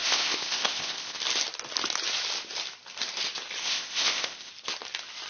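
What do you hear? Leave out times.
Small clear plastic bags of diamond-painting drills crinkling and crackling steadily as they are handled.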